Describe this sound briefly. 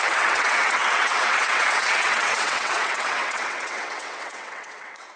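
Audience applauding steadily.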